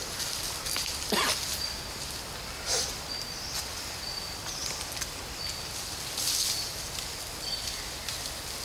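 Outdoor ambience over dry leaf litter: a short, high chirp repeats about once a second, with faint rustling and one sharp snap about a second in.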